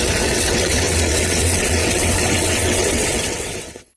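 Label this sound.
river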